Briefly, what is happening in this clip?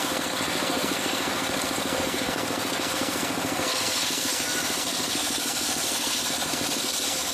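Portable circular sawmill driven by a single-cylinder diesel engine, running steadily under load throughout.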